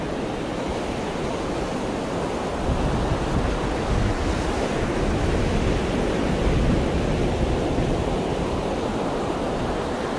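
Atlantic Ocean surf breaking on a sandy beach: a steady wash of water that swells louder and deeper from about two and a half seconds in as a wave crashes, then eases off again.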